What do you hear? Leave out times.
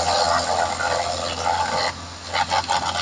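Belt-driven wood crusher with a large electric motor running with a steady hum while branches and logs are fed in and chipped up, in loud irregular bursts with many sharp cracks and knocks.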